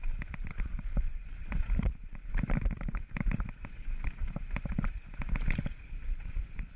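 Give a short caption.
Mountain bike riding fast down a rocky trail: a steady rumble of tyres on loose stones and dirt, broken by frequent sharp knocks and rattles of the bike over rocks, with wind buffeting the microphone.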